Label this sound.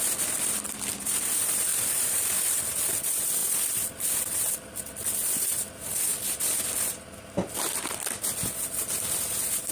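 plastic bag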